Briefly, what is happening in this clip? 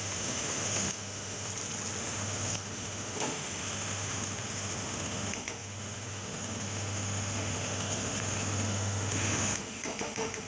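Wet ground onion-tomato masala paste poured into hot oil in a kadhai, sizzling loudly at once and slowly easing off.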